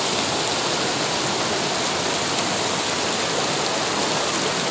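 Shallow mountain stream rushing over rock slabs and boulders in small rapids: a steady, even rush of water.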